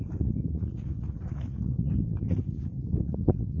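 Wind buffeting a phone's microphone, a steady low rumble with light scattered crackles.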